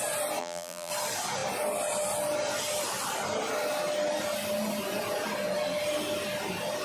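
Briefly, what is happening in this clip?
Upright stick vacuum cleaner running steadily, a constant motor whine over the rush of suction as its nozzle is pushed over artificial grass.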